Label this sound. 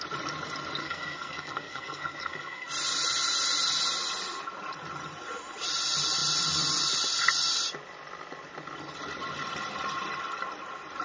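scuba bubbles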